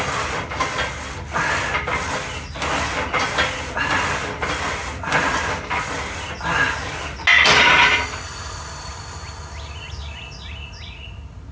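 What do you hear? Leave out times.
Smith machine bar sliding up and down its guide rods during quick bench-press reps.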